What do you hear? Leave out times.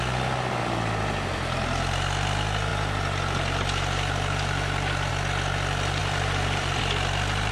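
International B-275 tractor's diesel engine running under load.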